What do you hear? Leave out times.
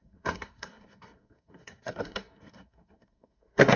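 Handling noise from unpacking accessories: a USB cable set down and a plastic wall charger pulled from its slot in a cardboard box insert.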